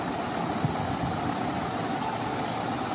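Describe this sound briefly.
Steady room noise.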